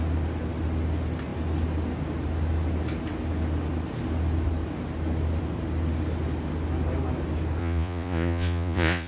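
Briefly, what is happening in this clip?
Metal parts of a transfer case housing clicking and knocking against each other and the workbench as it is handled, a few sharp knocks spread through.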